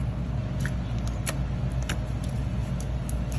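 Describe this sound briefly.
Pink slime being kneaded, pressed and poked by hand on a wooden table, giving many small scattered clicks and pops, over a steady low hum.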